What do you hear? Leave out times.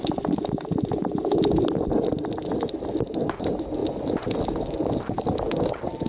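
Muffled underwater sound recorded by a camera while snorkeling over a reef: water rushing and bubbling with many small crackling clicks throughout.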